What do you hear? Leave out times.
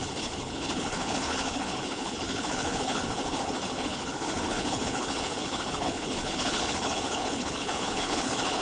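Steam train running on the line: a steady, continuous rush of noise with no clear beat.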